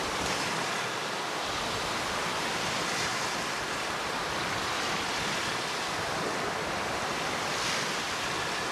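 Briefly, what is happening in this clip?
Choppy Black Sea surf breaking and washing up the shore.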